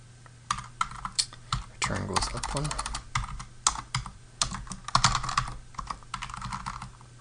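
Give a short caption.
Typing on a computer keyboard.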